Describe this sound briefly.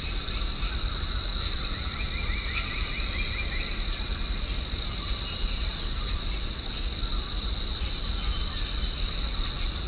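Insects droning in one steady high tone, with short bird chirps scattered over it and a steady low wind rumble underneath.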